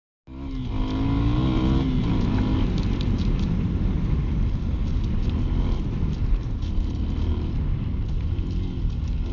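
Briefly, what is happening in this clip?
Motorbike engine heard from onboard while riding across rough ground, its pitch rising and falling as the throttle opens and closes, over rumbling wind and ground noise.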